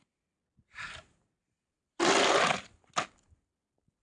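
Snow shovel being driven into deep, fresh snow and scooping it up, heard as crunching scrapes. There is a soft crunch about a second in, then a louder, longer crunch a little after two seconds that ends in a sharp click.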